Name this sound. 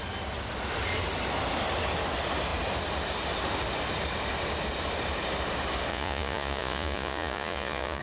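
train horn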